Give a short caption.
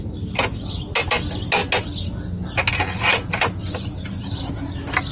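Steel wire rod clinking and clicking against the angle irons of a homemade stirrup bender as it is levered round with a steel bar, bending it into a column stirrup. Sharp, separate metallic clicks.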